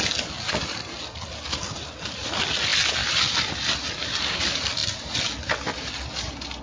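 Footsteps on a forest trail: irregular crunches and rustles underfoot, louder in the middle.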